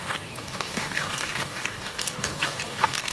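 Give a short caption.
A hand squelching and rubbing pieces of goat head meat in a steel bowl of water, the water sloshing and trickling in many irregular splashes as the meat is washed.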